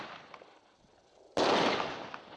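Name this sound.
fireworks battery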